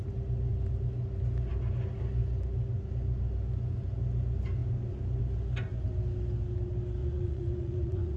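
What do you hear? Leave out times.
Tour boat's engine running with a steady low drone and hum.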